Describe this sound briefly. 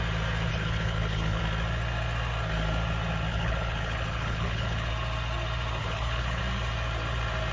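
Heavy diesel engine of earthmoving machinery running steadily near idle, with a few brief small rises in revs.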